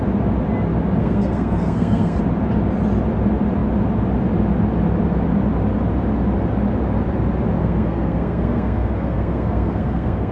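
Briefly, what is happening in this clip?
NJ Transit multilevel commuter train at a station platform: a steady, dense rumble and hum of the train's equipment throughout.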